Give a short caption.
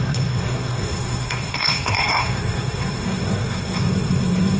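Small metal cap screws clinking against each other and against the adaptor plate as they are picked up and started by hand into the motor face. The clinks come in three short clusters.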